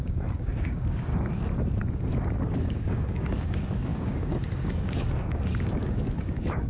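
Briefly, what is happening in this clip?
Wind rushing over the microphone of a camera on a moving scooter.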